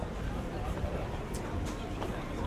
Vorstadt, Kiel, Deutschland - Christmas market 2016
Christmas Market 2016, pedestrian zone of Kiel, Germany
Zoom H6 Recorder X/Y capsule